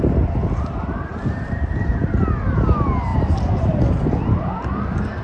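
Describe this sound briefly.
Emergency vehicle siren wailing.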